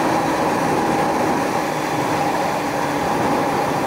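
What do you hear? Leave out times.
Yamaha YZF600R Thundercat sport bike under way at a steady cruise: its inline-four engine holding an even note under the rush of wind on the microphone.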